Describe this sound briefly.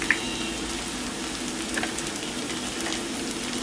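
Sliced onions and curry leaves frying in oil in a pan, a steady sizzle, with a few light clicks scattered through it.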